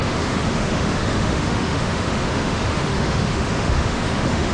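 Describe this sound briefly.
Steady, even rushing noise, with a few faint clinks of a fork against a bowl as a man eats.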